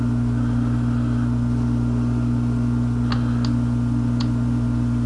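Steady low electrical mains hum, with a few faint light ticks around the middle, while a soldering iron tip is worked on a small surface-mount chip's leads.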